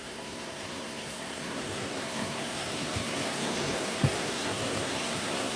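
Steady hiss that grows gradually louder, with a faint steady hum and two faint clicks.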